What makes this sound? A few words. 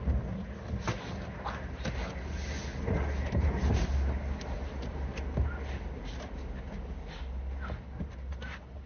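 potting soil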